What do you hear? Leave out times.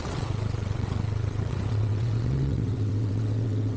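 Outboard jet-boat motor running under way, its pitch rising and falling with the throttle.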